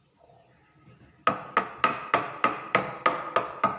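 A filled stainless steel box knocked down on a countertop nine times in a steady rhythm, about three knocks a second, each with a short metallic ring.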